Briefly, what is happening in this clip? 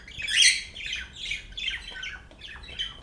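Budgerigar chirping and warbling softly.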